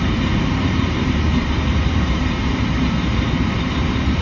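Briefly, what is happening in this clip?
Steady low mechanical hum of running machinery.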